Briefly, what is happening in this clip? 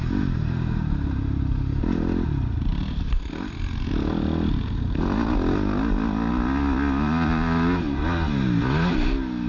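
Motocross dirt bike engine close up, revving up and dropping off again and again as the rider accelerates out of turns and shuts off into them, with a few sharp knocks and clatter from the bike over the rough track.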